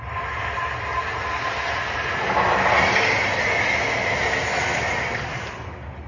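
A rushing, hissing mechanical noise with a faint steady whine from the projected video's soundtrack. It starts abruptly, swells to its loudest about halfway through and fades away just before the end.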